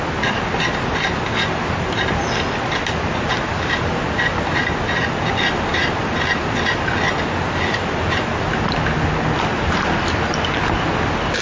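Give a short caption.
Red onions being sliced by hand against a knife blade.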